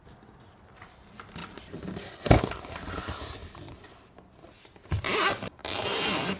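Scraping and rustling as a cardboard box is handled and opened, with a sharp knock near the middle, then two loud zipper pulls as a fabric-covered hard carry case is unzipped.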